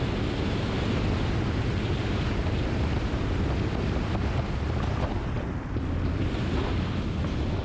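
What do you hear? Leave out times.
Dodge Dart rally car driving, its engine note shifting up and down under a loud, steady rush of wind on the microphone.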